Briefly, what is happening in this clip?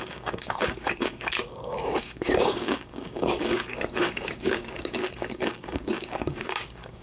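Close-miked eating sounds: a person chewing and biting, with crunchy bites and wet mouth noises in quick succession.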